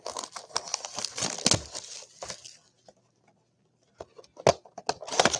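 Plastic shrink-wrap being torn and crumpled off a cardboard box of trading cards: a stretch of crinkling and tearing, a pause, a few sharp clicks, then more crinkling near the end.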